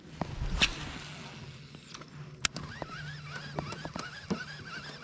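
A cast with a baitcasting rod and reel: a swish about a second in as the lure is thrown, a sharp tick near the middle, then a wavering high whine that runs on to the end.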